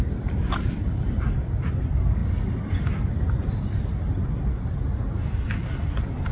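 An insect, cricket-like, chirping in a steady, even train of short high-pitched pulses, about six or seven a second, that breaks off briefly near the end. Under it is a steady low rumble, with a couple of faint clicks.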